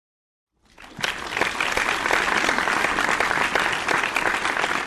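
Audience applause, cutting in suddenly about half a second in after total silence and holding steady.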